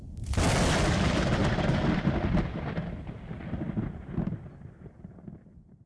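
Thunder: a low rumble, then a sharp clap about half a second in that rolls and fades over several seconds before cutting off suddenly.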